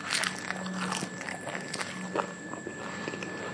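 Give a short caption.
A man biting and chewing raw guava leaves close to a lapel microphone.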